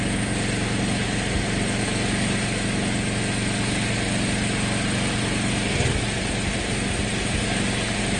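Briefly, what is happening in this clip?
Small gasoline engine of a pressure washer running steadily at a constant speed.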